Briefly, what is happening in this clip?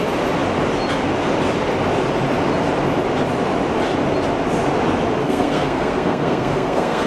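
Interior noise of an R160 subway car running through a tunnel: a steady loud rumble of wheels on track with a few clicks over rail joints.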